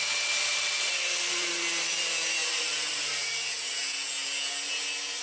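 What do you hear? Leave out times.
Handheld angle grinder running with its disc cutting into a flat-screen LCD monitor's screen: a steady harsh grinding hiss over the motor's whine, which sags and recovers in pitch as the disc bites and eases.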